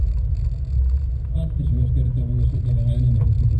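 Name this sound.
car engine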